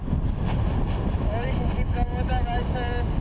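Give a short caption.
Steady, loud wind noise buffeting the microphone of a camera flying under a paraglider.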